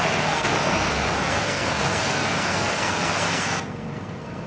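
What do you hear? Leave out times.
Floodwater rushing, a steady noisy hiss.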